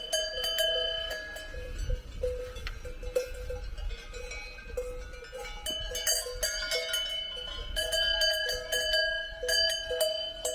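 Several cowbells on grazing cows clanking irregularly, bells of different pitches ringing over one another. The clanking comes in busy clusters in the middle and later on, then thins out near the end.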